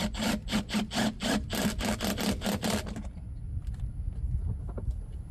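Nylon zip tie being pulled tight in quick tugs: a run of about a dozen short rasping zips, four or five a second, lasting about three seconds and loudest in the middle, then stopping.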